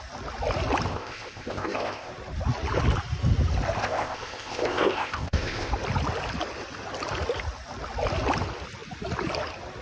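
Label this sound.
wading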